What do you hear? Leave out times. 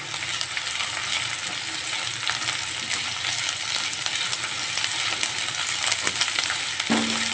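Chopped onion and green capsicum sizzling in hot oil in a nonstick kadai while a spatula stirs them, with a few sharp taps of the spatula against the pan.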